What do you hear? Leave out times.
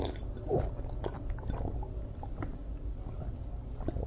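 Close-miked eating of wide flat noodles: steady chewing with many small wet mouth clicks.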